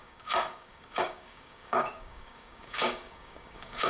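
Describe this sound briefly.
Chinese cleaver chopping a carrot into small pieces on a wooden cutting board.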